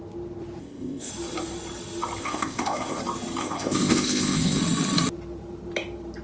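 Bathroom faucet running into a sink as a facial cleansing brush is rinsed under the stream. The water starts about half a second in, gets louder about three and a half seconds in and cuts off abruptly a second and a half later.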